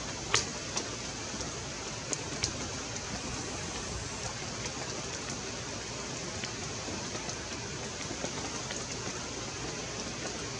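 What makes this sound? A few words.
rain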